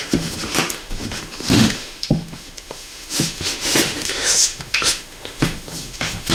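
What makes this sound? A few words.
eating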